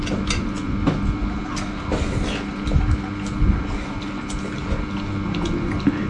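Metal spoons clicking and scraping against ceramic bowls of rice and soup as people eat, light clicks scattered throughout, over a steady low hum.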